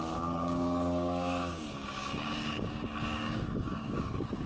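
Engine of a CARF MX2 radio-controlled aerobatic model plane running at high throttle on its takeoff run, its pitch rising slightly. About two seconds in, the note drops lower and quieter and holds steady, with scattered short crackles.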